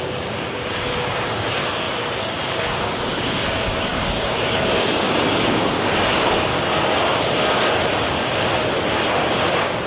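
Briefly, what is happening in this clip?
Jet engines of a Boeing 737-800 airliner, its CFM56 turbofans, running as the plane comes in to land.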